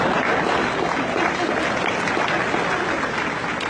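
Large audience applauding, the clapping slowly dying away into scattered individual claps.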